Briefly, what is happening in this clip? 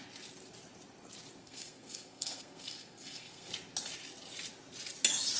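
A fork clinking and scraping against a stainless steel mixing bowl as a thick mixture of flaked salmon, egg and flour is stirred and mashed together. The clicks come irregularly, in quick runs with short pauses between them.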